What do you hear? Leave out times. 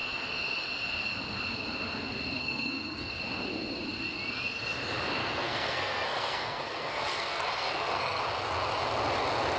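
F-16 Fighting Falcon jet engines (Pratt & Whitney F100 turbofans).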